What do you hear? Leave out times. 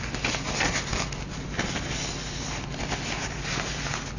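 A paper napkin rustling and crinkling in the hands as it is pulled out, handled and folded, in irregular bursts.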